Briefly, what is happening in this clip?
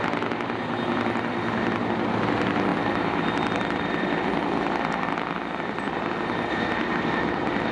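Helicopter lifting off and flying away, a steady loud rotor and turbine-engine noise.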